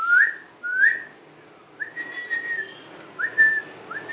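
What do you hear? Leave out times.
A person whistling: a quick run of short rising whistled notes.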